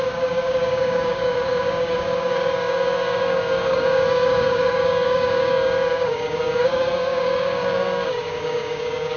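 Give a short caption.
Multirotor drone's motors and propellers whining, the pitch rising and falling with the throttle.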